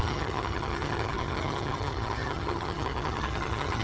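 Heavy diesel engine of a SKOT eight-wheeled armoured-carrier fire engine running steadily at close range, a deep, even rumble.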